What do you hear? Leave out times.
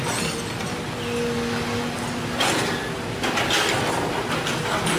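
Sumitomo SH210 hydraulic excavator digging soil: its diesel engine runs steadily under load while the steel bucket scrapes through dirt with repeated metallic clanks and squeals.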